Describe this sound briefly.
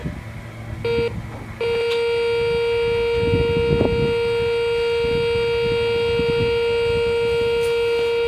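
Sentry 3V8 outdoor warning siren sounding one steady, loud note at full speed, over low rumbling noise.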